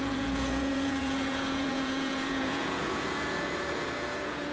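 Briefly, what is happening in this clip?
Hoover U2194 Turbopower upright vacuum cleaner switching on.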